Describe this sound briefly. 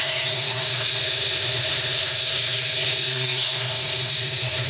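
Electric hair clippers running with a steady buzz while shaving a man's head.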